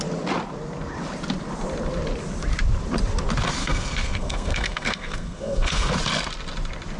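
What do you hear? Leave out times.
Fishing tackle being handled on a seat box: scattered clicks and knocks.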